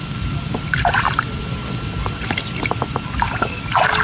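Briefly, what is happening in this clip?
Hands scooping and sloshing muddy water in a shallow pool, with two short splashes and a few light clicks.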